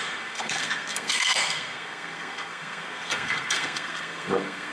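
Metal clicks and clinks of hand work at a truck's front steering box bracket: one sharp click at the start, clusters of clicks around one and a half seconds in, then lighter ticks and a dull knock near the end.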